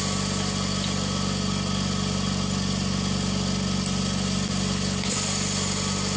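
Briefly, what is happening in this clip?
Invacare Perfecto oxygen concentrator's compressor running with a steady hum.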